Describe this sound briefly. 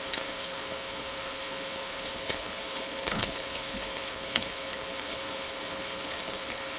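VLF natural-radio receiver output: an irregular crackle of sferics, the sharp radio clicks sent out by distant lightning strokes, over a steady buzz of power-line hum.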